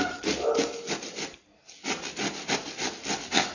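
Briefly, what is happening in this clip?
Serrated knife sawing back and forth through a mille-feuille of puff pastry and Italian meringue.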